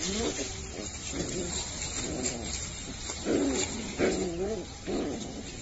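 Young puppies whining and yelping faintly as they wrestle: a run of short rising-and-falling calls, about two a second, strongest around the middle.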